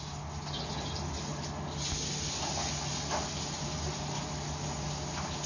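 Food sizzling in a hot wok over a gas burner: a loud, steady hiss with a low rumble underneath and a few light crackles. It starts abruptly and cuts off suddenly at the end.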